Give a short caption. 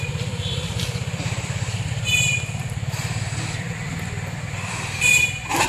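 An engine running steadily, a low drone with a fast, even pulse, with a few short high squeaks over it.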